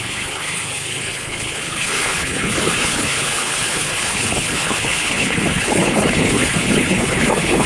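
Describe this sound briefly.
Small motorcycle engine running under way.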